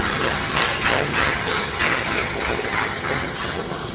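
Light, scattered applause from a small audience, a few people clapping in quick, uneven claps.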